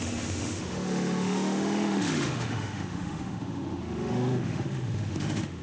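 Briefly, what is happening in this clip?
Pickup truck engine revving hard while the tires spin in mud. The pitch climbs and drops several times.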